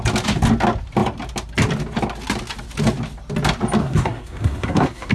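Irregular thumps and knocks, about one or two a second, from people scrambling about a small room with plastic Nerf blasters.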